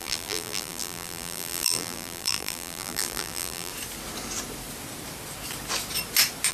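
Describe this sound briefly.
Small steel parts handled by hand: a spring collet and a short steel rod clicking and scraping together as they are fitted into the collet nut and screwed up. Scattered metallic clicks.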